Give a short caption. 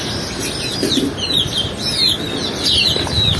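Chicks peeping.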